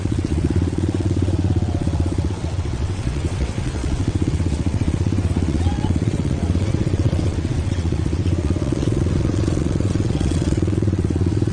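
Motorcycle engine running steadily close by while riding, a continuous low, rapid pulsing.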